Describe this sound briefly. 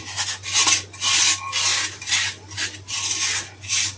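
A spatula scraping powdered milk out of a bowl into a pan.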